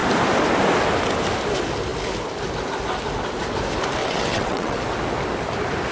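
Steady rushing noise of wind and water on a boat deck, with wind buffeting the microphone, swelling briefly about half a second in.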